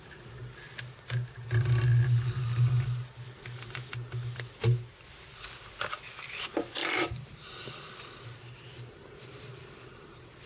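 Fly-tying handling sounds at the vise: scattered clicks and rustles of fingers on thread, feathers and tools, with a low rumble of handling about one and a half to three seconds in and a short sharp rasp about seven seconds in.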